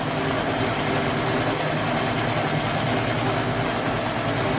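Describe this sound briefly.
Twelve-needle embroidery machine running steadily, stitching an outline around the whole design through cork fabric.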